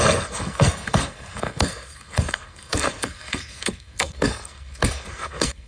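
A hatchet chopping at the ice of a fishing hole: about a dozen sharp, irregular blows, roughly two a second, that stop shortly before the end. Near the start there is a brief rustle of tent canvas.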